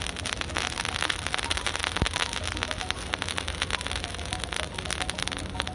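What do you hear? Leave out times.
Potassium permanganate and glycerin burning.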